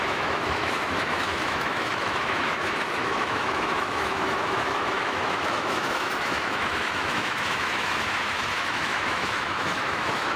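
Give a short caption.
Freight train tank cars rolling past, their steel wheels on the rails making a steady, continuous rolling noise with a faint steady whine.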